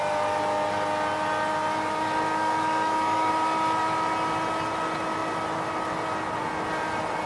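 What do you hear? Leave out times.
Porsche race car engine at full throttle, its pitch climbing through the gears.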